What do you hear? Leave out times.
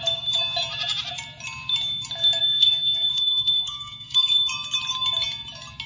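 A herd of goats crowding around, neck bells clinking and ringing as they move, with occasional goat bleats.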